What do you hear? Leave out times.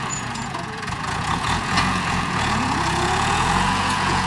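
New Holland TS90 tractor's diesel engine running as the tractor works the soil piles.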